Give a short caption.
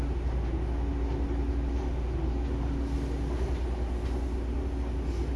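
Seibu 2000 series electric train running, heard from inside the car above the underfloor line breaker, with faint steady hum tones over the running noise.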